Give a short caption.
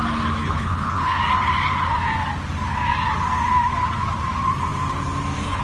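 Drifting cars, a BMW 3 Series saloon and a Mazda MX-5: engines revving up and down while the tyres squeal in a long, wavering screech through most of the stretch.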